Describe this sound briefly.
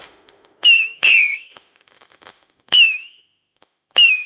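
Fireworks going off.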